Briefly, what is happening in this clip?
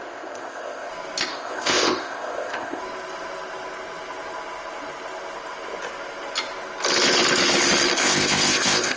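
Wood lathe running with a steady motor hum.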